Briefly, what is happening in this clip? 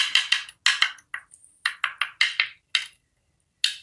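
Baby monkey giving short, high squeaks and chirps in irregular runs, mixed with light clicks and clinks of a spoon in a ceramic bowl.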